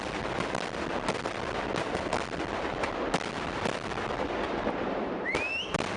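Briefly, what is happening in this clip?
A temple fireworks barrage of large firecrackers: a dense, continuous crackling rush with many sharp bangs in quick succession.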